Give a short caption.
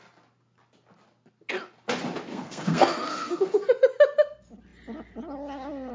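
Bursts of people laughing.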